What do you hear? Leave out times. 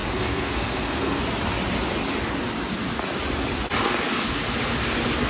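Steady, even rushing background noise, with no distinct events.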